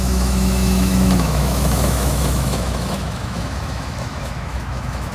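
Electric motor and propeller of an RC Carbon Cub model plane humming at high throttle on a fast taxi. The pitch rises slightly, then falls away about one and a half seconds in as the throttle comes back. A low rumble runs underneath until about three seconds in.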